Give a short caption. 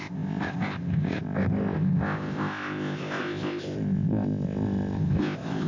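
Suzuki RM-Z450 four-stroke motocross bike being ridden hard, its engine revving up and backing off again and again.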